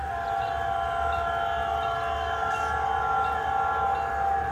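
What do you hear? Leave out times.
Model diesel locomotives' onboard sound units running a steady engine tone.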